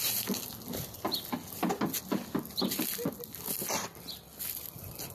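Footsteps crunching over bark mulch and dry leaves: a string of irregular crunches and clicks that thins out near the end.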